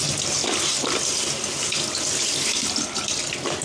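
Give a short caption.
Kitchen tap running onto taro slices in a plastic colander, the water splashing into a stainless steel sink, with scattered knocks as the colander and a plastic basin are handled.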